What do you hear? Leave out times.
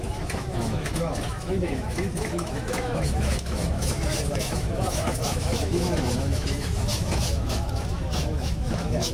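Knife scraping scales off a large black pomfret on a wooden chopping block: many quick, short scraping strokes, with voices chattering in the background.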